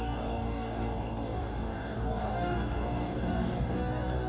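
Honda Beat scooter's single-cylinder engine running at a steady cruise through an MP7 'regulasi' hiung-style exhaust, with a thin high whine riding over the engine note from about two seconds in.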